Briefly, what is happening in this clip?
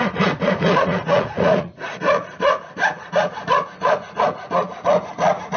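Hand sawing wood: a backsaw cutting down the cheeks of tenons in a board, in stretches of back-and-forth strokes broken by short gaps.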